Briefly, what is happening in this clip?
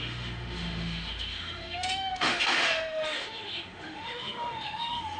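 Chickens clucking and calling close by.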